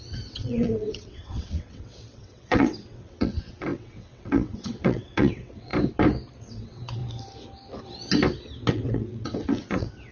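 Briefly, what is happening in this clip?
Fork and spoon clinking and scraping on a ceramic plate with chewing in between, a dozen or so sharp irregular clicks. A few faint bird chirps in the background.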